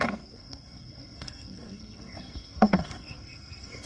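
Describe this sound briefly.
A steady high-pitched insect drone, like crickets, runs throughout. Two sharp knocks cut across it.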